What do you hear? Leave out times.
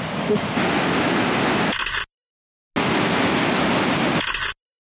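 Steady rush of ocean surf and wind on the microphone.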